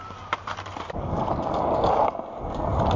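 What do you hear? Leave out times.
Skateboard wheels rolling on a smooth concrete bowl, a steady rolling noise that swells and fades in waves as the rider carves up and down the walls. Many sharp clacks of the board and trucks cut through it.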